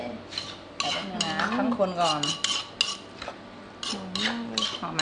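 A spoon clinking and scraping against a bowl as a cucumber salad is stirred and served, about a dozen irregular clinks.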